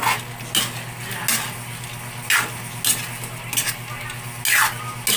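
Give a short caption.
Metal ladle scraping and clinking against an aluminium wok as a chunky stew of chicken, potatoes and vegetables in tomato sauce is stirred, about ten irregular strokes over a steady soft sizzle of the simmering pan.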